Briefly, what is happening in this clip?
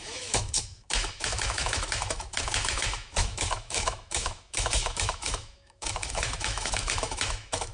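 A large typewriter being typed on: rapid runs of key strikes, broken by four short pauses.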